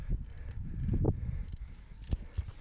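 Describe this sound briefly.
Wind rumbling over an action camera's microphone on a bicycle climb, with the rider's heavy breathing.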